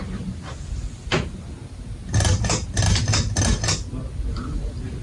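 Irregular light clicks and taps over a faint steady hum, with a burst of louder, rapid clicks about halfway through.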